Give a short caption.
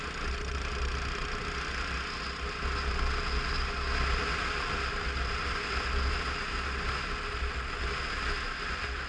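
Motorcycle engine running steadily while riding at road speed, with wind buffeting the microphone in a low, uneven rumble.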